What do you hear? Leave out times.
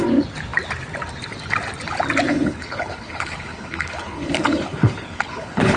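Water splashing in short, irregular bursts as a fish thrashes at the surface of a pond, with a dove cooing softly in the background.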